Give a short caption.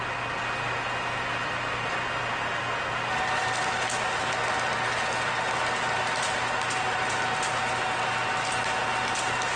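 Engine lathe running at 1,000 RPM with a steady motor and gear whine.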